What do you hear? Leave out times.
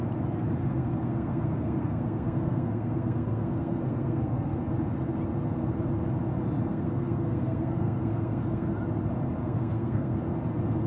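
Steady cabin drone of a Boeing 737-800's CFM56-7B turbofan engines during the climb after takeoff, heard from a window seat beside the wing: an even, low rumble with a constant hum.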